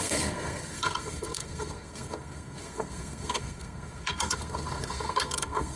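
Hand socket ratchet clicking in a few short bursts as a nut is turned on the snowblower engine, with sharp metal clicks loudest about two-thirds of the way in.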